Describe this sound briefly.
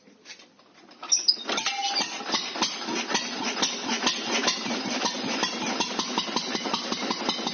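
A few light clinks.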